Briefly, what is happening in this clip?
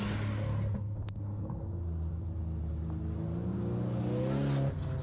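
Off-road vehicle's engine revving as it drives through soft sand.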